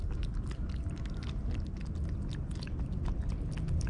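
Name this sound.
cat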